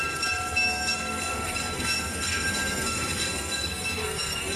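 EMD E8A diesel locomotive running close by as it rolls slowly past: its twin two-stroke diesel engines give a steady low rumble, with steady high-pitched tones over it.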